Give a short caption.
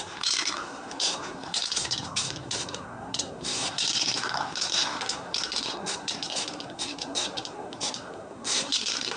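Aerosol spray paint can hissing in repeated short and longer bursts.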